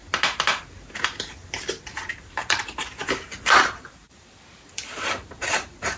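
Slime being squished and pulled by hand, giving irregular sticky crackles and clicks, with one sharper, louder click about three and a half seconds in.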